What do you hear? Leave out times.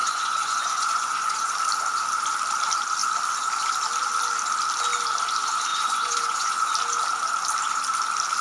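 Two-tier garden fountain running: a steady trickle and splash of water spilling from the upper bowl into the basin below.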